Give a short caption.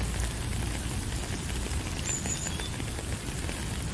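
Steady rain falling on a puddle and wet stone path: an even hiss with scattered single drops pattering.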